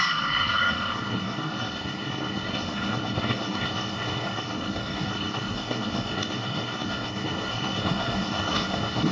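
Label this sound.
steam locomotive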